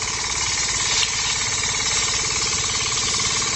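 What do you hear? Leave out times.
Small electric motor of a miniature homemade threshing machine running steadily, with a rapid rattle and a steady whine.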